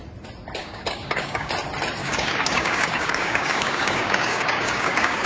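Audience applauding: a few scattered claps about a second in, swelling within a couple of seconds into full, steady applause.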